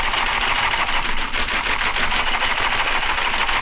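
A FlagK Iori mechanical keyboard being shaken: a fast, continuous rattle of many small plastic clicks as its loose, wobbly keycaps and Xiang Min KSB-C Blue Alps-clone switches knock about, a sign of its cheap build.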